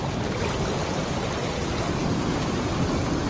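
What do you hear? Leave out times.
Shallow stream water flowing steadily.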